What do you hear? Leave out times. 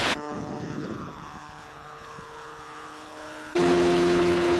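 FMS P-51 Mustang RC model's electric motor and propeller running at high power, with heavy wind rush on the onboard camera.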